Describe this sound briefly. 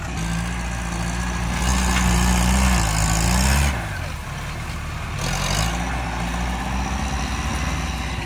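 Diesel farm tractor engine working under load as its front blade pushes into a tree and soil, its pitch rising and falling again and again as it bogs and picks up. Bursts of rushing, crackling brush-and-dirt noise come and go over it.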